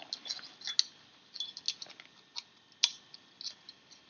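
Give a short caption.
Irregular small metal clicks and clinks of a screwdriver working a steel C-clip into the bearing bore of a Holset HX40 turbo's bearing housing.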